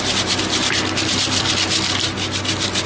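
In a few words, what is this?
sieve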